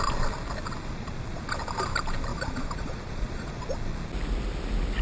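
Small fish splashing in shallow pond water as it is released by hand at the bank, with a few soft splashes and drips. A low rumble comes in near the end.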